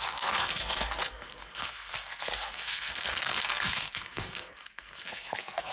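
Plastic wrapping crinkling and rustling as a rolled diamond-painting canvas is unwrapped and unrolled by hand, with a short lull near the end.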